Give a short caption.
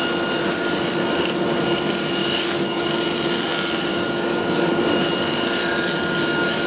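Table saw running and ripping thin strips of wood, with the dust collector drawing air through the saw's dust ports. A steady motor and blade hum sits under the cutting noise, which grows stronger and weaker several times as the strips are fed through.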